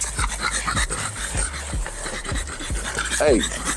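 French bulldogs panting with mouths open, a run of quick, uneven breaths. A man calls "hey" near the end.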